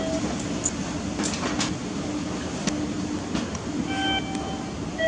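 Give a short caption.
Passenger train running, heard from inside the carriage: a steady rumble and hum with scattered clicks from the wheels on the rails.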